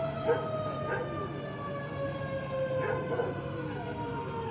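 Commemorative siren marking the minute of the explosion, one long wail slowly falling in pitch as it winds down, with a few brief faint sounds over it.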